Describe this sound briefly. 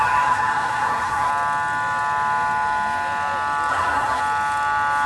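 A machine whining steadily at a high pitch, several tones held together without change, over the murmur of a crowd.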